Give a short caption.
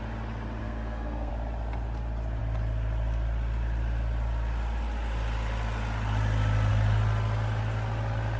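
Doosan 60-7 mini excavator's diesel engine running steadily under hydraulic load while it digs soil, swelling in level a couple of times as the arm works.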